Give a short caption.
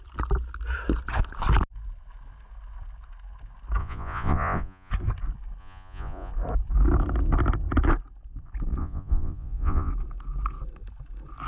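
Water sloshing and gurgling around a diver's camera in and under the sea, with a steady deep rumble and many irregular knocks and clicks from handling.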